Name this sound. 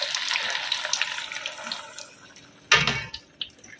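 frying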